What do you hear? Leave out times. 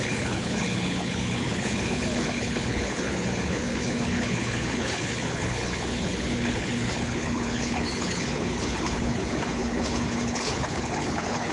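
PeruRail passenger train rolling past at close range: a steady rumble of carriages with clacking wheels.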